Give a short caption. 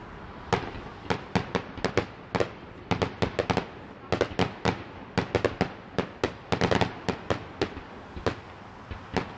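Aerial fireworks display.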